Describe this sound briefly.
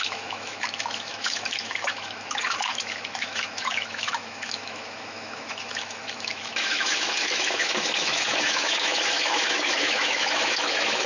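Water sloshing and dripping in a metal bowl in a sink as hands rub salmon roe free of its skein.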